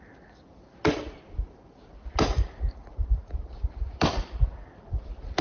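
An axe chopping into wood: four sharp blows about one and a half seconds apart, each with a short ring after the strike.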